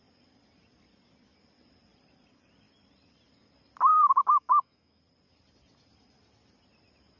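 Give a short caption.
Zebra dove (perkutut) cooing.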